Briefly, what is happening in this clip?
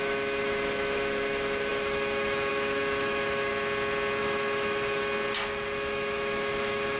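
Steady machine hum from a compression-testing machine running, several held tones over a low rumble.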